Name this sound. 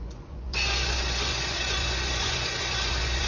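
cordless drill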